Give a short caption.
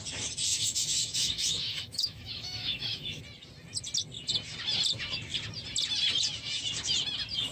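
A flock of small aviary birds chirping together in a dense, continuous chatter.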